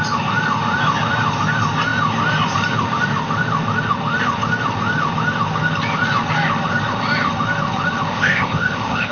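Police patrol car's siren in fast yelp mode, a rising-and-falling wail repeating about three times a second, heard from inside the car over the steady rumble of its engine and tyres at highway speed.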